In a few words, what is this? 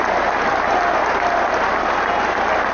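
applause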